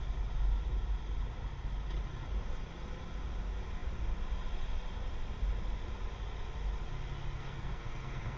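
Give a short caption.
Wind buffeting an action camera's built-in microphone while riding in traffic, a heavy low rumble that rises and falls, mixed with engine and road noise.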